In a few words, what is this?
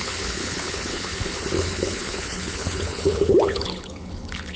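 water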